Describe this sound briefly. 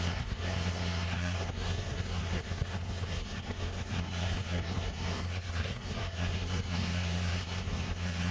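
Yamaha 150 outboard motor running steadily with the boat underway at speed, a constant low engine drone mixed with the rush of wind and churning wake water.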